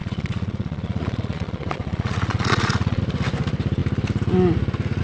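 A small engine running steadily, a low rumble with a fast even pulse. Over it come faint scratchy crumbling sounds of soil and dry leaf being pulled apart by hand, clearest about halfway through.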